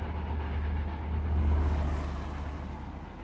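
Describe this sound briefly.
Passenger cars of a steam-hauled excursion train rolling past close below, a steady rumble with wheel clatter on the rails.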